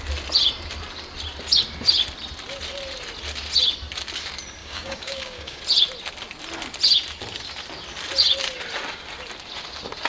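Birds calling: a string of short, high, falling chirps about once a second, with fainter, lower calls in between.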